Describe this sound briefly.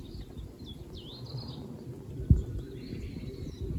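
Wind rumbling on the microphone, with a couple of sharper gusts, while small birds chirp in short repeated notes in the background.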